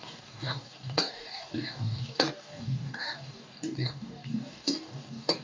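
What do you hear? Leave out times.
Soya chunks frying in hot oil in a kadhai. A metal ladle stirs them, with many scattered sharp clicks and scrapes against the pan.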